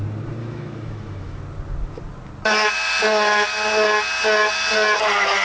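Small handheld power tool drilling through the plastic mounting tabs of a gauge cluster, starting suddenly a couple of seconds in after a low rumble, its motor whine running in short trigger pulses about every half second and dipping in pitch as the bit bites.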